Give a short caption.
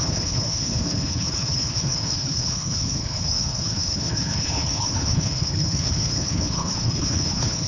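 Insects trilling steadily in a high-pitched, rapidly pulsing chorus, with a faint low rumble beneath.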